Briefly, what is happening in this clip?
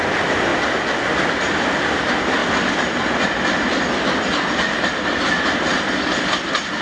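Class 31 diesel locomotive 31233 propelling a test train past at speed: its English Electric engine runs under the wheel and rail noise.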